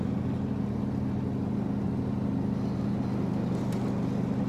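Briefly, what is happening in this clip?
Riding lawn mower engine running steadily under mowing load, a constant low drone that holds the same pitch and level throughout.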